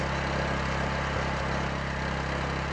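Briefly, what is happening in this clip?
Engine running steadily at an even speed, with no rise or fall, from the setup for a circular saw table about to rip logs into 1.5×4-inch timbers.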